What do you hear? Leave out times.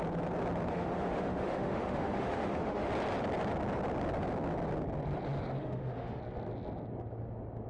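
Race car engine heard from onboard, running hard at high revs with a steady engine note.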